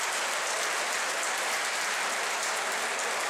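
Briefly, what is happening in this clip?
Crowd applauding steadily around a fight cage.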